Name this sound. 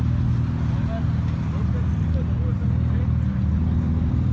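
car engine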